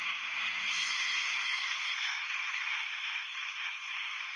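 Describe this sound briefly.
Model railway timber wagons rolling past on the track: a steady whirring rattle of small metal wheels on rails.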